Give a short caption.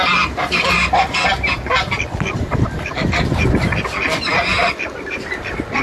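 A group of backyard ducks calling.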